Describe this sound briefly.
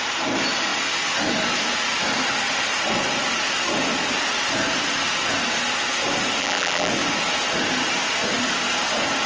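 Steam locomotive No. 461 getting under way: a loud constant hiss of escaping steam.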